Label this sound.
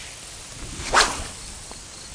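fishing rod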